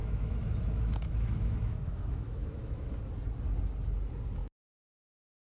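Goods truck driving, heard from inside the cab: steady engine and road rumble, with a sharp click a little over half a second in. The sound cuts off abruptly near the end.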